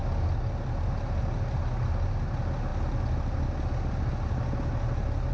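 6.7 L Cummins inline-six turbo diesel in a Ram pickup idling steadily. It comes in abruptly a moment in, with no cranking heard.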